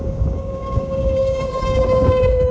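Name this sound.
siren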